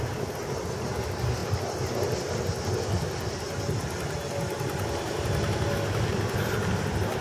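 Wind buffeting the microphone over the rolling noise of riding a bicycle along a paved road: a steady low rumble.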